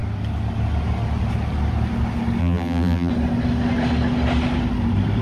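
A motor vehicle engine running steadily with a low rumble, growing louder and deeper near the end.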